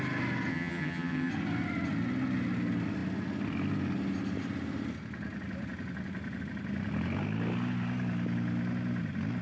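800 cc twin-cylinder ATV engines running along a rough trail. The throttle is worked on and off, so the engine note climbs and drops a few times, most plainly near the middle and again near the end.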